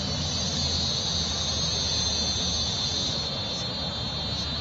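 Insects trilling steadily at a high pitch in a garden; a second, higher trill stops about three seconds in.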